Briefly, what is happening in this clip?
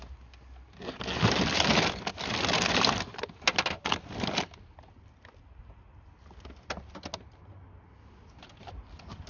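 Plastic shopping bags and the objects in them being handled and shifted.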